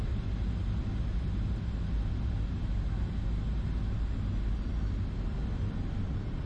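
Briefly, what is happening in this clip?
Boeing 737-800 cabin noise on final approach: a steady low rumble of the CFM56 engines and rushing air.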